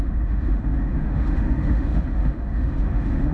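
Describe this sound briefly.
Wind buffeting the bike-mounted camera's microphone while riding, a loud, steady low rumble with road noise.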